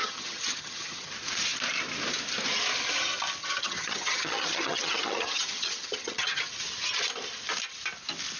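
Dry grass and small debris crackling and rustling close to the microphone, with many sharp irregular clicks and brief scrapes, as things are moved through it.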